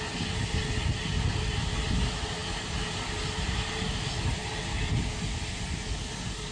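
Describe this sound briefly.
Steam locomotive 34067 'Tangmere', a Bulleid Battle of Britain class light Pacific, letting off a steady hiss of steam over an uneven low rumble, without exhaust beats.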